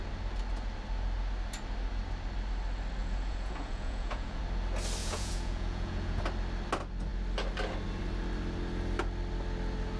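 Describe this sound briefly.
Diesel train's engine idling at a platform, a steady low hum.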